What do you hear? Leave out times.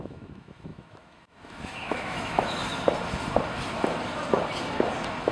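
Footsteps on a cobblestone street with general street bustle.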